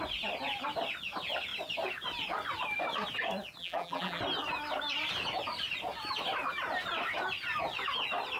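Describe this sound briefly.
Flock of chickens clucking and calling, many short calls overlapping without a break.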